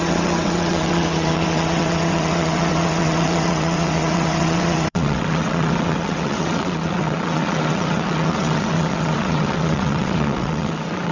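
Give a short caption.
Outboard motor pushing a canoe along at speed, a steady engine tone over the rush of water and spray along the hull.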